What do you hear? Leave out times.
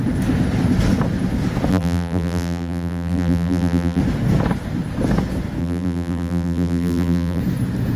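City bus interior on the move: a steady low engine and road rumble.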